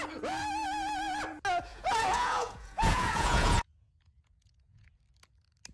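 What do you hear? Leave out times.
People screaming: several loud, high-pitched screams with a wavering pitch, one after another.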